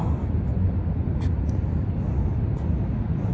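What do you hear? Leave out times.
A person breathing hard in short bursts during a bodyweight workout, over a steady low rumble.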